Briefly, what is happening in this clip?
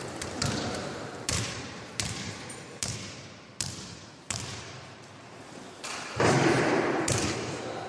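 Basketballs bouncing and thudding on a sports hall floor: a string of irregular impacts, each echoing around the large hall.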